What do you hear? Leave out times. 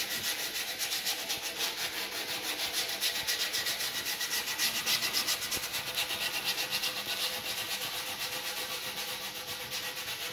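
Sandpaper rubbed by hand along a bare wooden walking stick in quick back-and-forth strokes.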